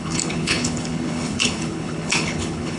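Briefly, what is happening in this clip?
Close-up chewing of a messy double cheeseburger.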